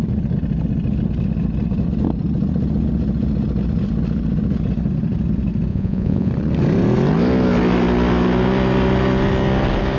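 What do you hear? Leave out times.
Tracked ATV's engine running at low revs.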